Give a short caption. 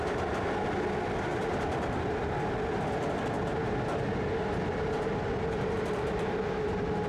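Freight train of tank wagons rolling past close by: a steady rumble of steel wheels on rail.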